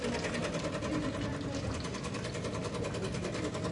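Coffee vending machine running: a steady mechanical hum with a fast, even pulsing rattle.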